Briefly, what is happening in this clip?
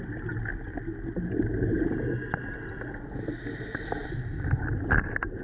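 Scuba breathing heard underwater.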